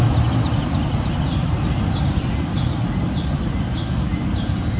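A bird calling over and over, a quick run of short downward-slurred chirps about three a second, over a steady low background rumble.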